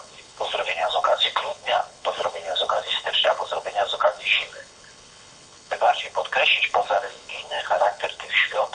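A person speaking, the voice thin and narrow as over a telephone line, with a pause of about a second midway.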